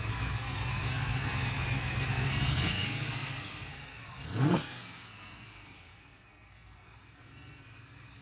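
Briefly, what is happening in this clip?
Car engine idling and being revved several times, each rev climbing in pitch and falling back.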